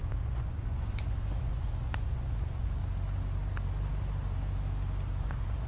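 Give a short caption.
A vehicle engine idling: a steady low rumble, with a few faint ticks scattered through it.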